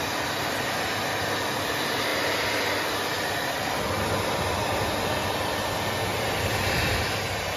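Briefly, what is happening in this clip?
Hair dryer blowing steadily on a wet dog's coat.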